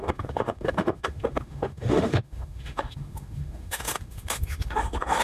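Small cardboard boxes and their packaging being handled by hand: a quick run of taps, scrapes and rustles as boxes are set into a plastic storage bin and one is opened.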